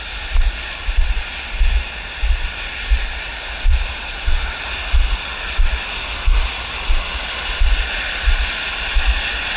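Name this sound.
steam vent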